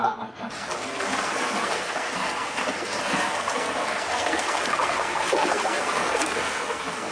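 Steady rushing noise, setting in about half a second in and holding level.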